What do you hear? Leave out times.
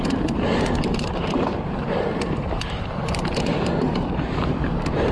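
Riding noise from a 2018 Giant Stance 2 mountain bike on a dirt trail: wind buffeting the microphone over tyre noise and the bike rattling.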